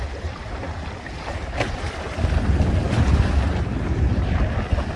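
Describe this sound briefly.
Wind buffeting the microphone over water rushing and splashing along the hull of a Hobie Tandem Island sailing kayak under sail in choppy sea.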